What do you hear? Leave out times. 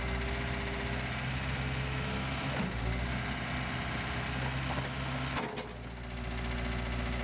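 Case 590 Super M backhoe's four-cylinder turbo diesel engine running steadily.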